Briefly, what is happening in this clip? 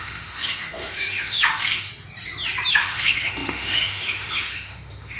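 Many birds chirping and squawking together in a dense, unbroken chatter of short calls.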